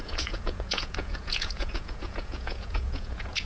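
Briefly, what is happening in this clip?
Close-miked biting and chewing of a sauce-coated chicken drumstick: irregular bites and wet chewing sounds, with an occasional crunch.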